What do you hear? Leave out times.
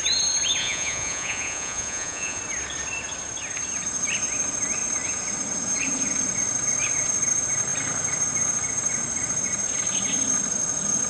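Insects keeping up a steady high-pitched drone.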